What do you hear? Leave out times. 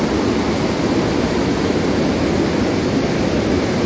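River rapids rushing over rocks.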